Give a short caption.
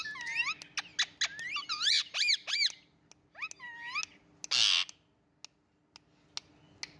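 Indian ringneck parakeets calling.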